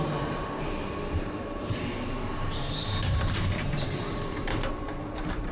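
Inside a standing passenger train coach: a steady hum, broken a little past halfway by a door's heavy thud and a few clicks, as of the sliding door between vestibule and saloon.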